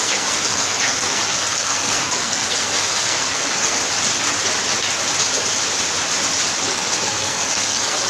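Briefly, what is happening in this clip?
Steady rain falling on wet tiles and ground: a constant hiss with scattered louder drop ticks.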